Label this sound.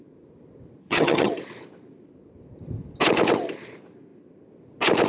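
machine gun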